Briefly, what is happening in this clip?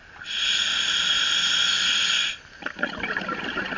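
Scuba diver breathing through a regulator underwater, slow and even.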